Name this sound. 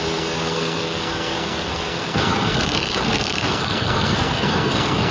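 bicycle wind noise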